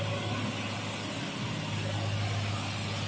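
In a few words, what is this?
truck engine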